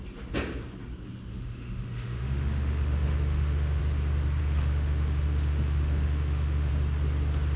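A couple of light knocks, then a steady low machine hum starts about one and a half seconds in and holds, like a motor or engine running.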